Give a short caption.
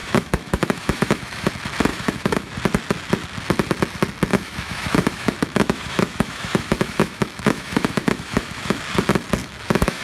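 Professional fireworks display.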